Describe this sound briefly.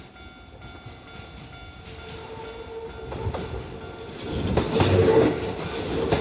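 Level-crossing warning bell ringing with a steady pulsing clang.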